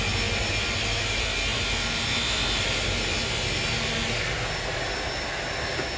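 Upright vacuum cleaner running steadily as it is pushed over rubber floor mats.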